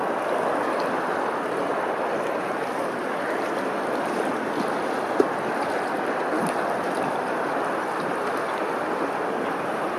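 Steady rushing wash of choppy open water lapping, with one brief click about five seconds in.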